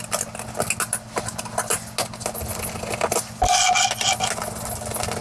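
Small metallic clicks and clinks as an old thermostat's metal base plate and its screws are worked off the wall, with one louder rattling scrape about three and a half seconds in.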